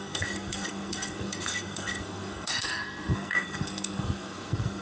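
A metal spoon scraping and tapping on stainless steel bowls while whisked yogurt is spooned out, making a string of light clinks. About halfway through, one clink rings on for nearly a second.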